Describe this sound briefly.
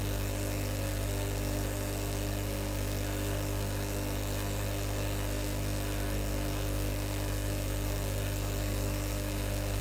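Steady electrical hum with hiss underneath, unchanging throughout; no other sound.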